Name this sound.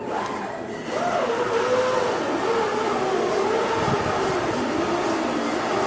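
gas torch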